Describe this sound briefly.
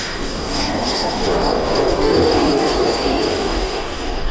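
Electric RC model airplane making two fast passes, its motor and propeller whine sliding down in pitch as it goes by each time.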